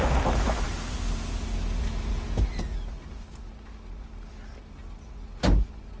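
A Ford Bronco driving off, its engine and tyre noise fading over about four seconds, then a single short thump about five and a half seconds in.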